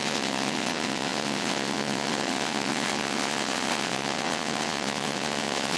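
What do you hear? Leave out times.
Vacuum excavation unit running steadily as it jets and sucks out a drain lateral, with an engine hum under the rush of air and water.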